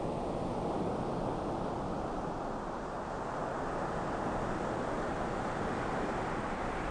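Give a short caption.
Ocean surf breaking on a beach.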